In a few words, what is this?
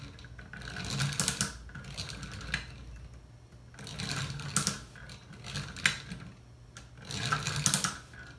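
wooden model parts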